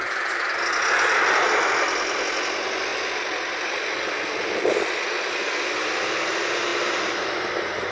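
Steady road and wind noise of a car driving along, heard from inside the cabin. It swells around a second in, with a brief knock about halfway through.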